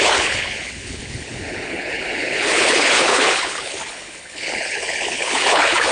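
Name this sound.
waves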